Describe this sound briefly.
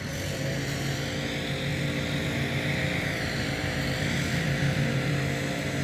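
A steady engine hum with several pitched tones layered in it, unchanging in pitch.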